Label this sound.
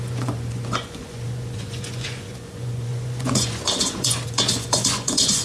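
food mixing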